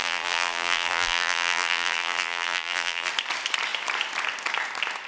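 Audience applauding in a hall: a dense, steady run of many people clapping that tails off near the end.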